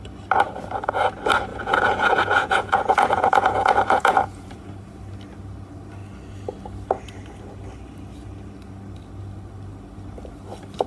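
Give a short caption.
Scissor blades scraping and snipping at the insulation of a fan's power flex to strip the wire.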